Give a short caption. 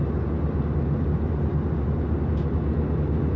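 Steady drone of an Airbus A319's jet engine and rushing airflow heard inside the cabin from a window seat beside the engine, with several steady low hum tones underneath.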